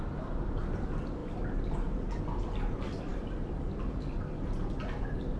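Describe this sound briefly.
Steady low rumble with faint, scattered drips of water, like the ambience of a damp cellar.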